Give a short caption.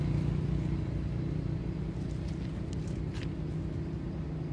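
Road traffic: a steady low engine hum with motor vehicles passing close by.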